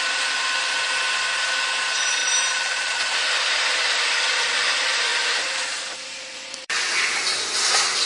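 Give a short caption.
Horizontal boring mill's face-milling cutter cutting metal: a steady hissing grind with faint high whines.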